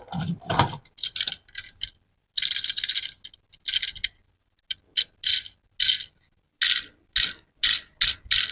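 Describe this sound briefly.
Handling noise from fingers on a small die-cast toy police car.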